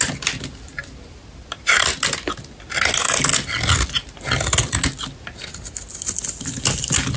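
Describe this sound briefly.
Dry bars of soap being cut.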